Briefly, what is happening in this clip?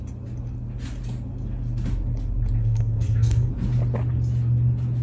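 A person sipping and swallowing hot chocolate from a mug, faint slurps and small mouth clicks over a steady low hum.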